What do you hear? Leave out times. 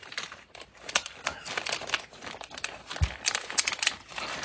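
Clear plastic zip bag crinkling as hands rummage through it.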